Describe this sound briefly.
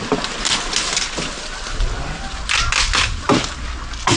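Irregular sharp snaps and knocks, about ten in all, from someone climbing along the limbs of a large tree: twigs and branches cracking and knocking under his feet and hands.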